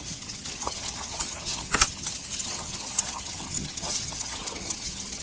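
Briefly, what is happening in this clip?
Charcoal fire sizzling under a whole animal roasting on a spit, with a steady hiss and scattered crackles and pops.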